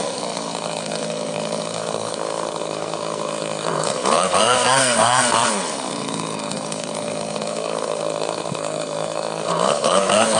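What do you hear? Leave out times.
Small gas engine of a handheld earth auger idling.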